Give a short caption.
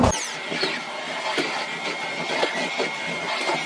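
Canister vacuum cleaner running: a steady high whine with scattered clicks and rattles as it is worked over the carpet.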